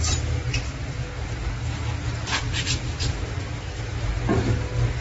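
A few faint, short clicks and taps as green chillies are slit with a knife and dropped into a steel pot of cut vegetables, over a low steady hum.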